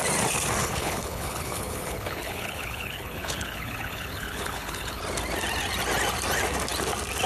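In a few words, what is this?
RC car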